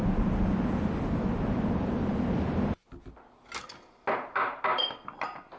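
Steady rushing noise with a low hum, which cuts off abruptly about two and a half seconds in. It is followed by a run of sharp wooden knocks and rattles of a door being opened.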